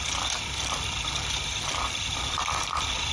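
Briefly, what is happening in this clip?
Motorized cat toy with a spinning feather wand running under a faint steady hum, with scattered light taps, scrapes and clicks as a cat bats at the feathers.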